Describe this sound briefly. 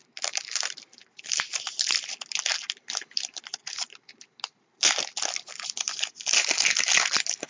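Foil wrappers of 2017 Donruss baseball card packs being torn open and crinkled by hand.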